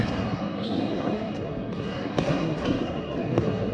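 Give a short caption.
Badminton rally: sharp racket strikes on the shuttlecock.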